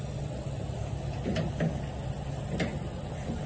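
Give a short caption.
JCB telehandler's diesel engine running steadily as it tows a trailer down off a low-loader, with a few sharp clanks along the way.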